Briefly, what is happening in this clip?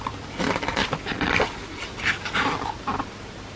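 Pages of a thick album photobook being turned by hand.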